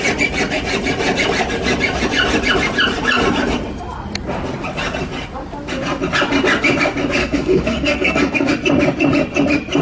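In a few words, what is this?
hand saw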